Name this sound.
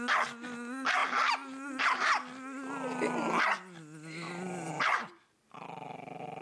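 dog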